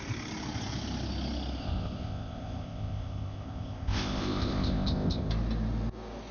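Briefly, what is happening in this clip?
Road traffic on a winding hill road: vehicle engines and tyres swell as a pickup truck goes by.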